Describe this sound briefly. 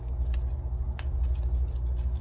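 Two prairie dogs gnawing and chewing peanuts in the shell, heard as many small scattered crunches and clicks. A steady low hum sits underneath.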